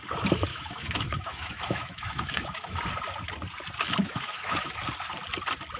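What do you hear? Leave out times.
Sea water splashing and lapping against the hull of a small outrigger fishing boat, with irregular slaps of water throughout.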